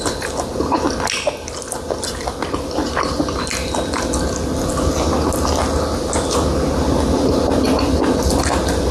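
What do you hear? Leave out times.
A person chewing sticky rice, greens and fish with open, wet mouth sounds and small crunchy clicks, close to the microphone.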